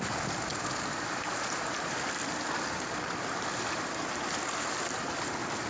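Steady wind and water noise on an open boat at sea, an even hiss with no distinct events.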